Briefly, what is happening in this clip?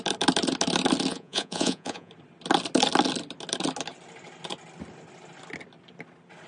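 Typing on a computer keyboard: rapid runs of key clicks in bursts, with brief pauses between them.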